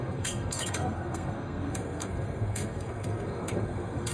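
Metal spatulas clicking and scraping on a teppanyaki steel griddle: scattered sharp clinks over a steady murmur of background chatter.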